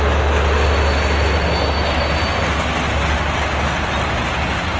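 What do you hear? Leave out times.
Street traffic with a heavy vehicle's engine running close by: a steady low rumble under a broad hiss of road noise.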